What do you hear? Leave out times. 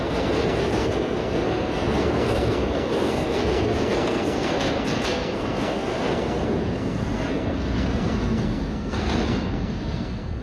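Bombardier R179 subway train pulling out of an underground station.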